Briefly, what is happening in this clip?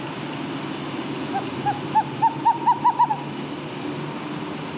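An owl hooting.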